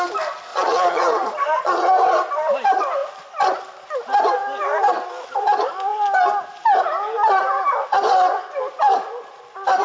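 Pack of bear hounds baying and bawling, many voices overlapping without a break, the sound of dogs that have the bear bayed up.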